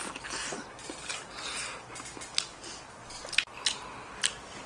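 A person eating soupy food: a slurp as the food goes into the mouth, then chewing with several sharp clicks and smacks.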